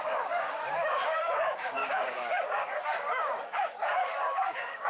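A pack of boar-hunting dogs yelping and barking together as they run, many high calls overlapping without a break.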